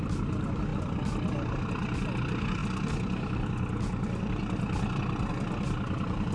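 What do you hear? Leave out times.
Engines of a high-speed passenger ferry running with a steady low drone as it comes in slowly toward the pier, with indistinct voices in the background.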